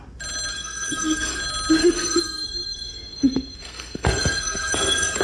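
A telephone ringing twice, each ring about two seconds long with a short pause between them.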